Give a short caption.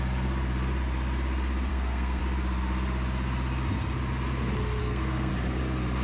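Diesel engine of a truck-mounted Moffett forklift running while unloading.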